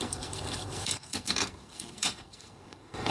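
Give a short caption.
Hand work on greenhouse glazing: scattered light clicks and knocks of small parts and tools.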